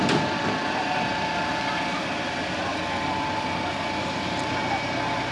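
Spinning carnival ride running, a steady mechanical hum with a constant whine, and a single sharp clack about half a second in.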